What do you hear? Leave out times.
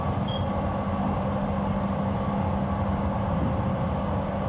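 A Jabodebek LRT train running at speed on its elevated track, heard from inside the car: a steady rumble of wheels on rail with an electric motor hum.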